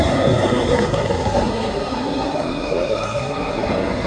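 Harley-Davidson LiveWire electric motorcycle's motor and drive whining at speed over heavy wind and tyre rush. The whine falls in pitch for a few seconds as the bike slows, then climbs again near the end as it accelerates.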